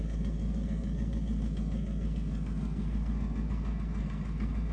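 1970s Ford F-series pickup's engine idling steadily on a freshly fitted carburetor, which the owner says cured its high idle.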